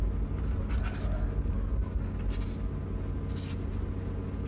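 Newborn kittens shifting and pawing against the cardboard of their box while nursing: three short scratchy rustles over a steady low hum.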